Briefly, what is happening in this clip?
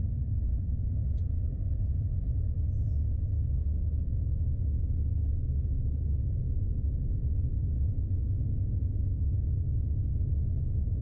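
Steady low rumble of a heavily loaded truck's diesel engine and tyres on a snowy road, heard from inside the cab.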